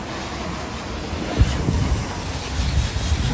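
Wind buffeting the microphone: low, irregular rumbling gusts that grow stronger about one and a half seconds in.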